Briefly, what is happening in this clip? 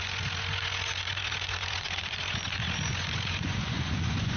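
Ghazi tractor's diesel engine running steadily under load as it pulls a plough.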